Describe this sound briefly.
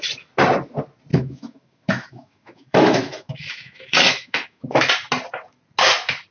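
Hockey card packs and a metal box tin being handled on a glass counter: a long run of irregular taps, clicks and knocks.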